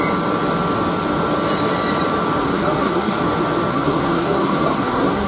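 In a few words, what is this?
electric train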